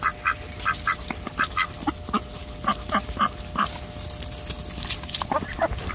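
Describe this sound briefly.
A flock of mallard ducks quacking and pecking while they feed on peas from the grass, in several runs of quick, short sounds.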